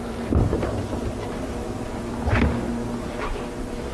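Hatchback cargo floor panel being lowered over the spare-tire well, closing with a sharp knock about half a second in, then a softer knock about two seconds later, against faint room hum.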